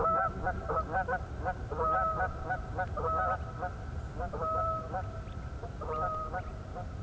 Fieldrecording summer of 2014 at Rottungen in the woods of Oslo.
First the canada goose then the small ducklings with their mother.
Recorded with a Zoom H4n.
29 July 2014, ~22:00